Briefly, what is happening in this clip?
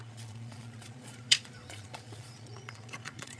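Screwdriver working the T20 Torx screws on a plastic air filter box lid: a run of small clicks and ticks.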